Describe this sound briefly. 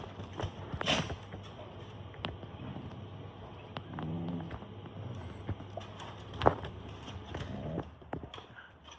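Two small terriers playing on a wooden deck: their claws tap and scratch irregularly on the boards, with a few short low grunts as they mouth each other.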